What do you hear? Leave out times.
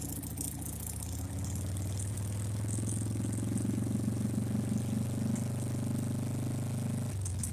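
Harley-Davidson Sportster V-twin engine idling with a pulsing beat.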